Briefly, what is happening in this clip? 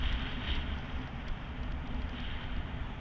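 Steady rumble of riding over block paving, with wind rushing across the microphone; a continuous noisy roar, heaviest in the low end.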